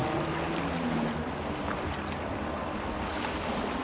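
Jet ski engine running at speed as the craft races across open water, its pitch dropping slightly about a second in.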